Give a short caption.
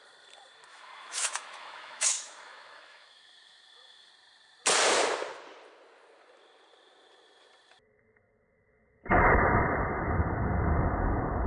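A 5.56 AR-15 pistol fired.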